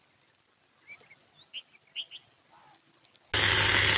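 A few faint bird chirps, then a loud, steady hissing noise starts abruptly near the end.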